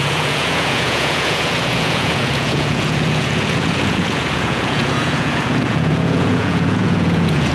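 Steady rush of wind and water with a low engine hum underneath. The hum swells in the last few seconds.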